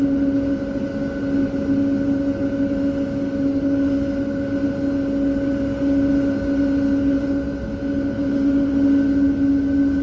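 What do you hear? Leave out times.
Jet airliner's turbofan engines running at idle as it taxis: a steady hum with a few steady higher tones held throughout.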